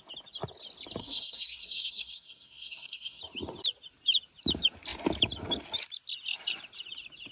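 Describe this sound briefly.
A brood of young black chicks peeping, many short high cheeps at once.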